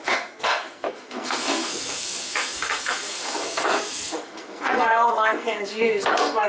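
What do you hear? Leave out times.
Metal baking sheets and pans knocking and clattering on a countertop.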